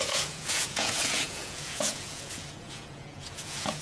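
Hands handling bread dough on a floured wooden worktop and a kitchen scale: a few short knocks and scuffs in the first second as a dough piece is lifted and set down, then one sharp knock about two seconds in.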